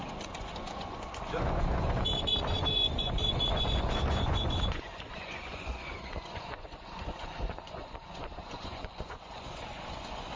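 Motorcycle running at speed with heavy wind rumble on the microphone. About one and a half seconds in, a rapid string of high beeps joins it for about three seconds, after which the rumble eases to a lower, steadier level.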